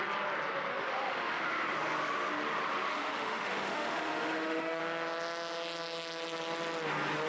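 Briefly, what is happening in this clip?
Four-cylinder Four Fun class stock cars racing on a short oval track, several engines at once, their pitch rising and falling as they accelerate, lift and pass.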